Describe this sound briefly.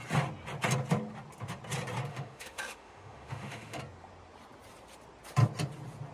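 Irregular clanks, knocks and scrapes of a sheet-metal camping wood stove being handled and assembled.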